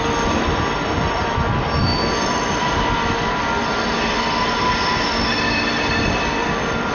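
Train wheels squealing on the rails as a train moves slowly along the track, several high steady squeal tones sliding and swapping over a continuous rumble.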